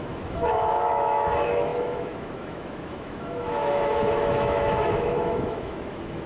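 Approaching passenger train's diesel locomotive sounding its multi-tone horn in two long blasts, the first about half a second in and the second, slightly longer, about three and a half seconds in, over the low rumble of the train.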